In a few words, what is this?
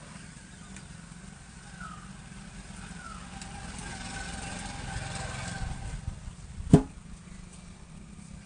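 vehicle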